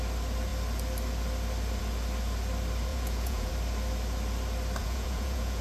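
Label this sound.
hum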